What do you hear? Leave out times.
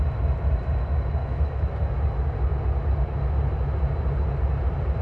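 Norfolk Southern freight train's diesel locomotives approaching, their engines running with a steady low rumble that grows louder as the lead units draw close.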